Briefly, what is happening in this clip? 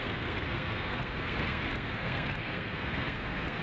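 Steady rush of a jump plane's engine and slipstream at the open door.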